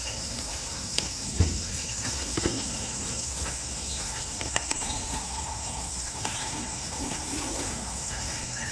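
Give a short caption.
A steady, high-pitched insect chorus, with scattered soft clicks and taps and a few brief faint chirps over it.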